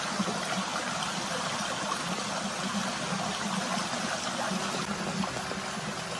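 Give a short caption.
Small forest stream trickling and flowing steadily.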